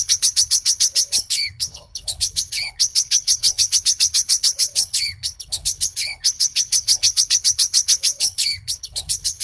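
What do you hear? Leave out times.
A caged sunbird singing.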